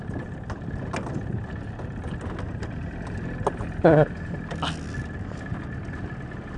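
Boat motor running at trolling speed under wind and water noise, with a faint steady whine throughout. A short wavering cry about four seconds in is the loudest sound.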